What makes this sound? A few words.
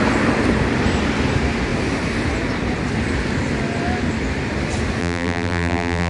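ambient noise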